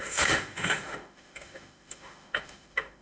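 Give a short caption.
Rod table hockey in play: the rods clatter and click as they are pushed and spun, and the plastic players knock the puck, in bursts of rapid clicking separated by short pauses.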